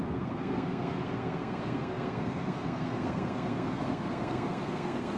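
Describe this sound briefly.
CAF NS-07 rubber-tyred metro train pulling into the station and braking to a stop: a loud rumble with a whine that falls in pitch as the train slows.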